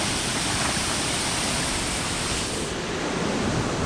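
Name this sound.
floodwater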